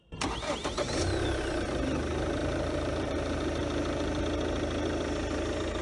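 Chevrolet Captiva's 2.0-litre VM Motori VCDi common-rail turbo-diesel inline-four starting: it cranks briefly and catches under half a second in, runs rougher and louder for about a second, then settles into a steady diesel idle.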